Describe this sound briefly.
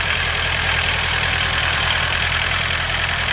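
The diesel engine of an IFA Multicar M25 tipper runs steadily while its hydraulic tipper raises the loaded gravel bed.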